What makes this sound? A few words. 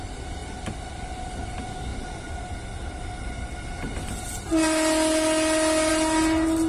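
train horn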